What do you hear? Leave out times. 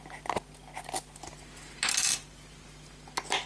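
Small screwdriver clicking and scraping against the plastic battery compartment of a solar LED light as its Ni-MH AA cell is pried out: a series of sharp clicks and short clatters, several of them loud.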